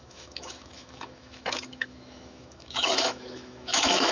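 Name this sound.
scuffing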